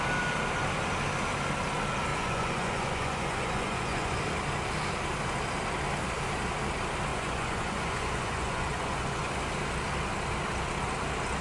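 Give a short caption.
Maybach V12 diesel engines of a V200 diesel-hydraulic locomotive running steadily at idle while standing.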